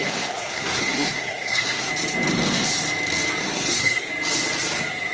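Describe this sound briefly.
Small electric motor running with a steady high whine, its shaft-mounted roller stripping kernels off a maize cob held against it, with bursts of rattling as the kernels fly off.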